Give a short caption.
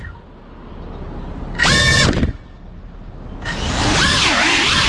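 GEPRC Cinelog 35 ducted FPV cinewhoop's motors and propellers whining, the pitch rising and falling with the throttle.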